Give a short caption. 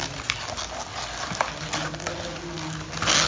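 Paper pages of a handmade spiral-bound flip book being handled and turned, crinkling and rustling.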